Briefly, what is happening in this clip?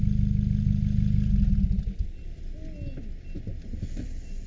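2015 Subaru WRX's turbocharged 2.0-litre flat-four, breathing through a muffler-delete axle-back exhaust.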